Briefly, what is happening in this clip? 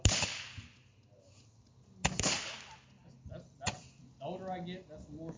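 Handheld Roman candle firing one shot after another.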